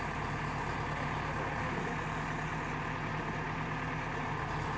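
JCB 3DX backhoe loader's diesel engine running steadily while the backhoe arm and bucket dig and move earth.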